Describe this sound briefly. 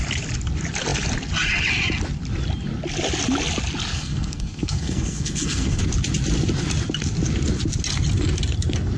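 Spinning reel being cranked in short whirring bursts as a hooked smallmouth bass is fought.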